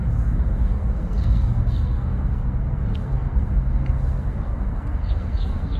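Steady low rumble of outdoor station and construction-site background noise, with a few short high chirps about one and a half seconds in and again near the end.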